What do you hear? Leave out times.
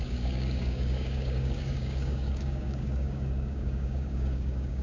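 Land Rover Discovery Td5's five-cylinder turbodiesel engine running steadily under way, with a constant rush of noise over the engine note.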